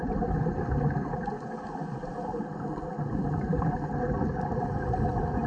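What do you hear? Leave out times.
Muffled underwater sound picked up by a camera in its housing on a dive: a steady rushing noise.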